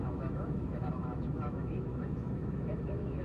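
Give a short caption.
Steady roar of jet airliner cabin noise, engines and airflow heard from a seat by the window, even and unchanging throughout. Faint, indistinct voices of people talking in the cabin run under it.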